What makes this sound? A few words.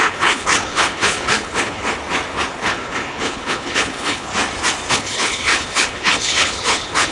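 steam locomotive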